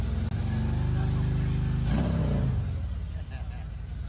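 A motorcycle engine held at steady high revs, then the revs drop away about two seconds in and the sound fades. It opens with a short test-tone beep.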